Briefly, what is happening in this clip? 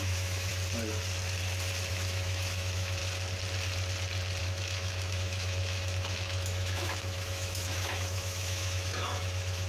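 Pasta frying in a wide metal wok with a steady sizzle while a spatula stirs it, scraping and knocking against the pan now and then. A steady low hum runs underneath.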